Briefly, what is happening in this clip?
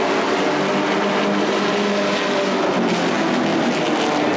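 A pack of dirt-track race trucks running at racing speed. Their engines blend into a loud, steady drone whose pitch shifts slightly as they lap the oval.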